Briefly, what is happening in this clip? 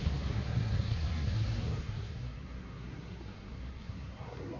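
Street background.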